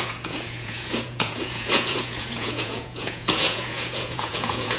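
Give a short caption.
A spoon stirring and scraping through thick, sticky slime in a bowl, with irregular clicks and scrapes as the slime comes together. A steady low hum runs underneath.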